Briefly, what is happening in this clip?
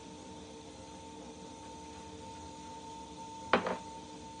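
A steady hum made of a few held tones.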